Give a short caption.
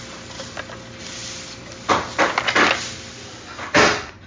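Scattered knocks and clatters of objects being handled, like a drawer or cupboard, over a faint steady hum.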